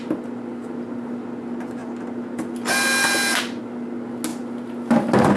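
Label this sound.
power screwdriver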